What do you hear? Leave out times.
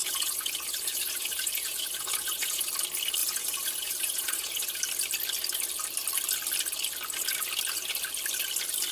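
Water in an aquarium trickling and splashing steadily, a dense patter of small drops with no change throughout.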